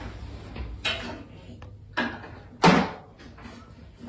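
Handling noises: a few short knocks and rustles, the loudest a sharp thump about three seconds in.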